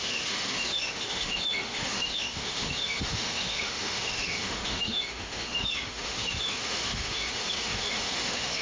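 Small grain thresher running while bundles of cereal heads are held in its hopper: the spinning drum beats and strips the heads, giving a steady rushing noise scattered with many quick ticks of kernels and chaff hitting the sheet-metal housing.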